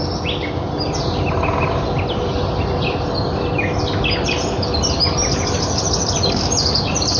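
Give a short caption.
Several wild songbirds singing and calling in trees.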